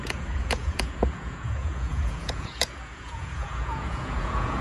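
Dogs eating from bowls: a handful of sharp crunching clicks in the first three seconds, then only a low background rumble.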